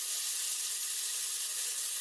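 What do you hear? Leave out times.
Boiled besan gatte pieces shallow-frying in hot oil in a kadai.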